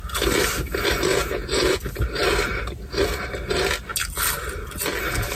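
A person chewing a mouthful of Ruffles ridged potato chip, with quick irregular crunches, about two a second.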